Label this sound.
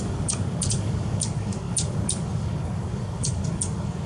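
hummingbird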